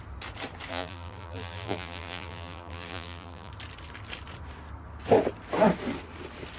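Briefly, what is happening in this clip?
Bag and packaging rustling and crinkling as a tripod is unpacked by hand.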